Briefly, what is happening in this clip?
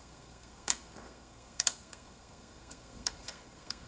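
Small, sharp plastic clicks and taps, about a dozen at irregular intervals, from fingers working a flat ribbon cable into its flip-tab connector inside an open laptop.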